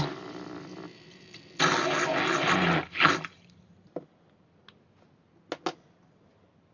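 Water in a plastic cup being churned and splashed by a bent-wire stirring attachment spun by a small homemade DC-motor drill, in two bursts, the second louder and ending about three seconds in. A few light clicks follow.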